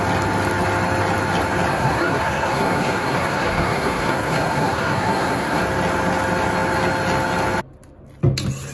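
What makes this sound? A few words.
stand mixer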